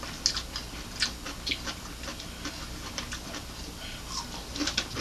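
Chewing raw cucumber spears: a run of small, crisp crunches and clicks at irregular intervals.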